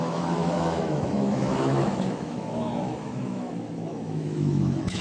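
Several 500cc single-cylinder speedway motorcycle engines racing round the track, their notes rising and falling as the bikes accelerate out of the bend and sweep past. There is a short burst of noise near the end.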